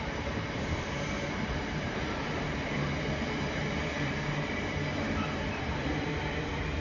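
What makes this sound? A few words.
freight train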